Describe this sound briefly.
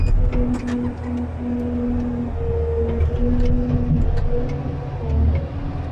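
Komatsu 931.1 wheeled forestry harvester heard from inside its cab: the diesel engine and hydraulics running under varying load, with a hum that comes and goes.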